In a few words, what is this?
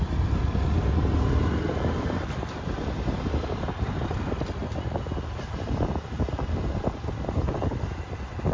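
motorcycle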